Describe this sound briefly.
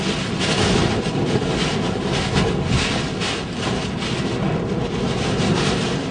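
Hurricane-force wind buffeting a moving car and rain lashing its windshield, heard from inside the cabin. It is a loud, dense rushing noise that keeps swelling and easing in gusts.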